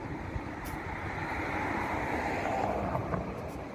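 Steady road traffic noise: the even rush of cars driving along the road.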